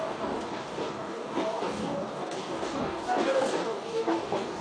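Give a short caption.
DR1A diesel multiple unit running along the line, heard from inside the carriage, with passengers' voices in the background.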